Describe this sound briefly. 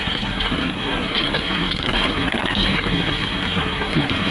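Knobby mountain bike tyres rolling and crunching over loose gravel, with the bike rattling and some wind on the microphone.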